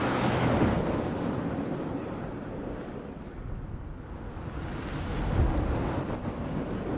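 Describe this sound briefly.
Camouflaged Hyundai i20 test car driving past on a snow-covered road.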